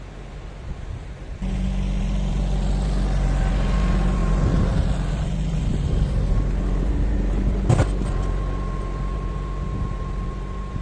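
Yanmar compact tractor's diesel engine running steadily as it drives and works its rear rotary tiller through the soil. The engine is faint at first, then suddenly louder and close about a second in. There is one sharp knock about two-thirds of the way through.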